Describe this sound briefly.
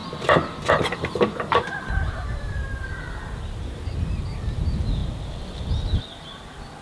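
A kitchen knife chops pumpkin into cubes on a thick wooden board.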